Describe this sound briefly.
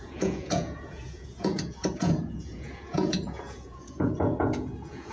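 Sharp clicks and knocks, in small bunches of two or three, from a hand pressing the push-button (click-clack) pop-up waste plug in the drain of a ceramic washbasin.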